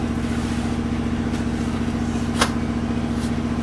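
Steady low machine hum with a fast, even pulsing underneath, and one sharp click about two and a half seconds in.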